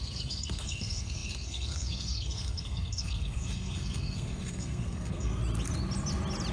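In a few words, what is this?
birds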